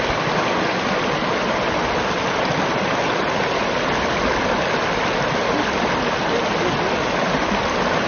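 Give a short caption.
Shallow rocky creek running over and around stones, a steady, even sound of flowing water.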